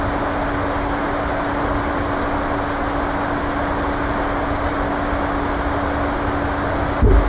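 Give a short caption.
Steady background hiss with a constant low electrical hum, the room noise of an open microphone.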